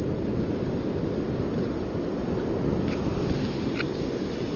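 Wind buffeting the microphone over the wash of surf, a steady low rumble, with two faint clicks about a second apart near the end.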